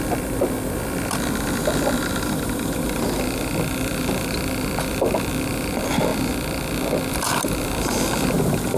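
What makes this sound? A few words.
camera handling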